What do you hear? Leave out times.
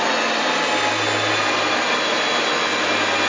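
RIDGID 535 pipe threader starting up and running steadily with a whine as its die head cuts threads on a pipe.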